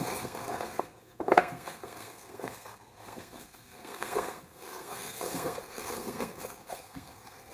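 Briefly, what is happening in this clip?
Paper and cardboard being rustled and shuffled by hand: irregular bursts of crinkling as sheets and folders are lifted and set down.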